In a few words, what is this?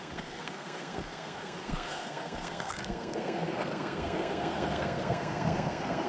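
stream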